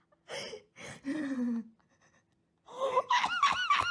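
A woman gasps and makes a low falling vocal sound. About three seconds in she breaks into rapid, high-pitched giggling.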